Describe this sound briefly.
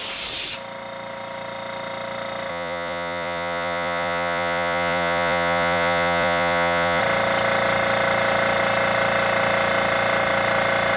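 Compressed air hissing out of a Soilmoisture 0505 compressor as the pressure is bled down through a cloth held at the outlet.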